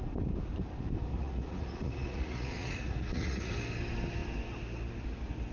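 Wind buffeting the microphone, with a steady vehicle engine hum setting in about one and a half seconds in.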